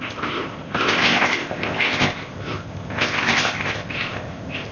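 Crunching as dry Cap'n Crunch's Strawberry Shortcake Crunch cereal is chewed, in two crisp bouts: one about a second in and another a little past three seconds.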